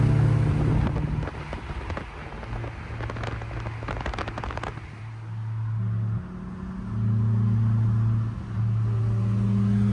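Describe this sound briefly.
Loud aftermarket exhaust of a lowered BMW E46 sedan at highway speed: a steady droning note that steps up and down in pitch as it accelerates and shifts.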